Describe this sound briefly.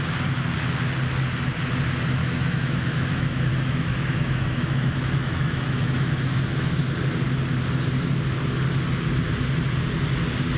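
ATR 72's twin Pratt & Whitney PW127 turboprops at taxi power.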